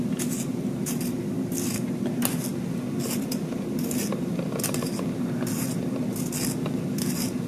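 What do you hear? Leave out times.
Brass hand-held pencil sharpener shaving the wood of a pencil as it is turned.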